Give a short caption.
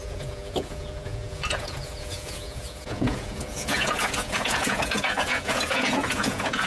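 Wooden offcuts knocking and clattering.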